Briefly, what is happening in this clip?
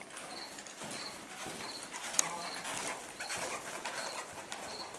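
A horse moving loose on the soft dirt of an indoor arena, with soft vocal sounds from the handler.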